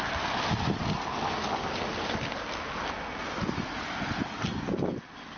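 Wind buffeting the microphone as a steady rushing noise, with a few low thumps from the handheld camera being jostled while walking.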